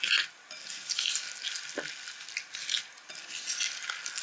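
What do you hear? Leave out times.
Pink slime with white foam beads mixed in (floam) being kneaded and squeezed by hand in a glass bowl: irregular squishing, crackling and popping.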